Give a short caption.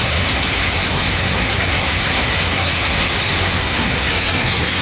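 Steady rush of running water from a small waterfall.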